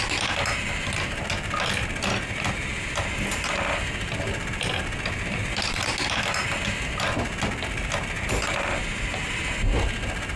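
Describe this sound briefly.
Wooden marble machine running: marbles click and rattle along the wooden tracks and lift, over a steady whir.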